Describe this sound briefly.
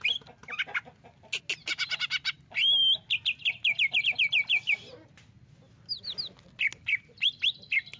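Green leafbird (cucak ijo) singing.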